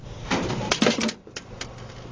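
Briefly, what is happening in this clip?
Coins fed one by one into a soda vending machine's coin slot, clinking and clicking as they drop inside.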